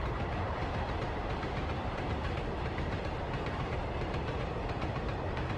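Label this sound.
freight train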